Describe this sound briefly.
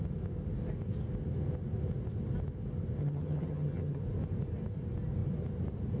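Cabin noise inside an Airbus A319 on approach: a loud, even, low rumble of the engines and airflow, with a steady hum over it.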